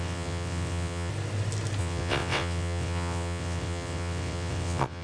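Sticky-rice pancake sizzling in hot oil in a frying pan, a steady hiss over a constant low hum, with a short clack of a utensil about two seconds in. The sizzle cuts off abruptly near the end.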